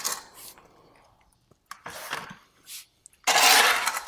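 A flat shovel scraping compost across a concrete floor: a few short scrapes, then a longer, louder scrape about three and a half seconds in.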